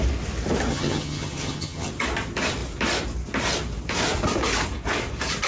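Kittens playing: faint, irregular scuffles and light taps of paws and claws on fabric and cardboard, with one sharper tap a little before the end.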